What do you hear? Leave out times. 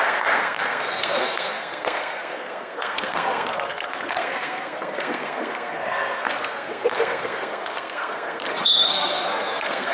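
Basketball game in a large gym hall: the ball bouncing on the hardwood floor, sneakers squeaking, and players and spectators calling out, echoing in the hall.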